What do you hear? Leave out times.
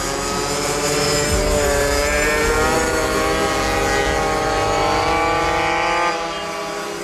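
Several small pocket bike engines running at high revs, their pitch rising and falling as the riders brake and accelerate through the corners.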